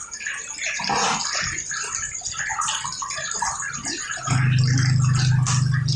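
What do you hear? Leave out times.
Cleaver slicing and knocking on a chopping board as beef tongue is cut up, in irregular light knocks.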